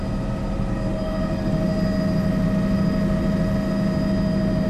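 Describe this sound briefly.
Helicopter in flight heard from inside the cabin.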